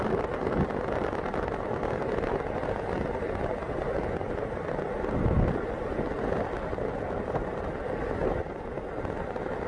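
Steady rushing noise of a moving vehicle in motion, with a brief low thump about five seconds in.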